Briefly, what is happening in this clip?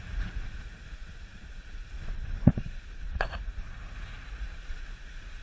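A schooner under way in open sea: a steady rush of wind and water.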